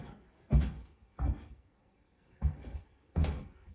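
Footsteps climbing carpeted stairs: four dull thumps, a little uneven in spacing, with a pause in the middle.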